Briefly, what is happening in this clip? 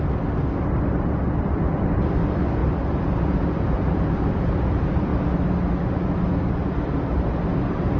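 Steady low rumble of engine machinery with a faint continuous hum, heard as harbour background noise.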